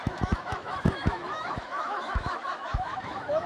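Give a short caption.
Snickering laughter, a run of short repeated laugh sounds, with a few dull low thumps through it.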